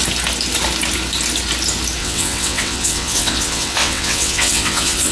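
Slices of smoked streak-of-lean pork frying in a skillet: a steady sizzle with scattered small crackles and pops as the meat renders its fat.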